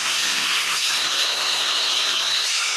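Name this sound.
angle grinder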